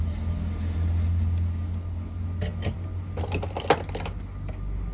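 Steady low electrical hum with a quick run of small clicks and ticks about three seconds in, and one sharp click near four seconds, at a mobile-phone soldering bench.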